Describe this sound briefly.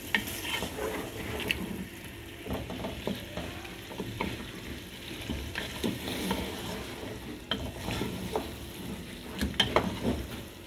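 Meat frying in ghee in a steel pot, sizzling steadily while a wooden spoon stirs and scrapes through it, with a few sharp knocks.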